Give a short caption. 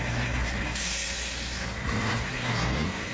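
Scania R420's straight-piped inline-six diesel, run without a muffler, idling.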